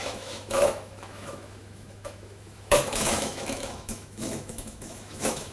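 Pillow, bedding and plastic mask hose rustling and rubbing as a person shifts onto his side in bed and tucks the hose behind the pillow: three faint bursts, the longest about two and a half seconds in.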